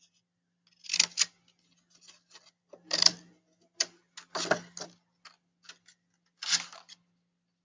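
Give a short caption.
Scissors snipping through a paper plate.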